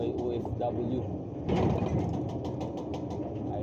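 Steady running hum of a forklift-type materials-handling machine, with a short, louder noisy rush about two seconds in.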